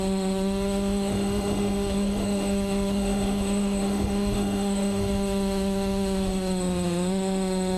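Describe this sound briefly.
Multirotor drone's brushless motors and propellers (DJI 920KV motors on a Reptile Aphid 450 frame) whining steadily, heard from on board with a low rush of prop wash.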